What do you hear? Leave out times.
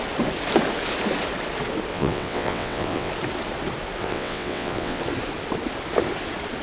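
Rushing water of a rain-swollen creek: a steady wash, with irregular small splashes.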